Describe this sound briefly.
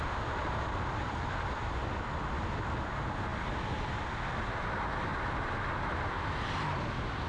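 Steady wind rush on the microphone and tyre rumble from an electric scooter riding at speed on a tarmac road, with a faint steady whine underneath.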